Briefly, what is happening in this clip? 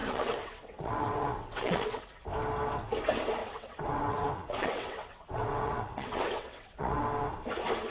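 Insignia washing machine agitating.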